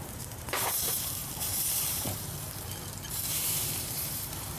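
Nem nướng pork sausage skewers sizzling faintly on a wire rack over charcoal as their fat renders, with a light click about a second in and another near the end.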